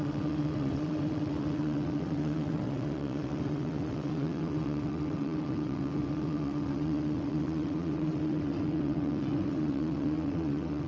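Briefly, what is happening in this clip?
Steady mechanical hum with one constant low tone over a noisy rumble, unchanging throughout.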